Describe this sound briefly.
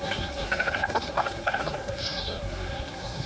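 Domestic chickens clucking, faint.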